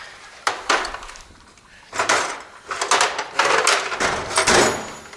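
Irregular clanks and clatter of metal being handled, likely tools or wheel nuts. Two sharp knocks come about half a second in, then a run of rattling clatters, the loudest near the end with a brief metallic ring.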